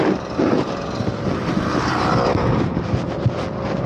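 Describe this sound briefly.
Road traffic on a city street.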